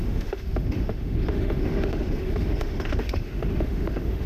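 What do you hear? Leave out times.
Mountain bike descending a dirt and gravel trail: heavy wind rumble on the microphone, with tyres crunching over the ground and the bike's chain and frame rattling over bumps.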